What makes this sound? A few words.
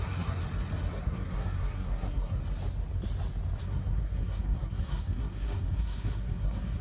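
vehicle engine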